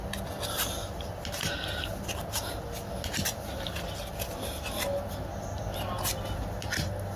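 Pokémon trading cards being handled and flipped through one at a time, with a few faint, sharp clicks and snaps of card against card.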